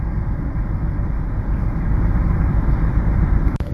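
Steady low rumbling background noise, with a single sharp click near the end.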